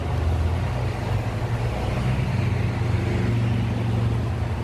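A steady, low engine drone running without a break.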